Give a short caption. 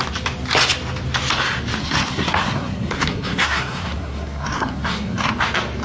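Scissors snipping through a sheet of colour paper in short, irregular cuts, with the paper rustling as it is turned and handled.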